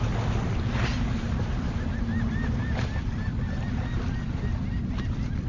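Seaside ambience: wind buffeting the microphone over the wash of waves, with a steady low hum and a faint wavering high tone in the middle. It cuts off abruptly about five and a half seconds in.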